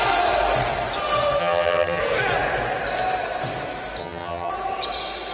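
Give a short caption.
Live basketball game court sound in a large gym: a ball bouncing on the hardwood floor and players' and coaches' voices calling out, echoing through the hall.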